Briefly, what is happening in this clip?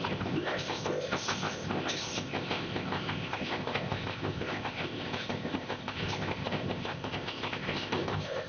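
Container freight wagons rolling past close by at speed: a steady rumble and clatter of steel wheels over the rail joints.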